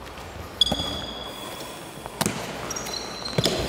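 A handball bouncing on a wooden sports-hall floor, three thuds, with sneakers squeaking on the court.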